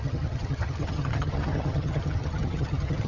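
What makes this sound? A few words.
engine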